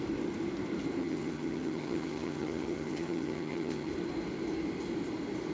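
Steady cabin noise of a Boeing 737-800 rolling on the ground: the hum of its CFM56 jet engines at low power and the rumble of the airframe, with no rise in engine pitch.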